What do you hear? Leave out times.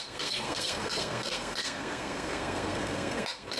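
Fried rice being stir-fried in a hot wok: a steady sizzle.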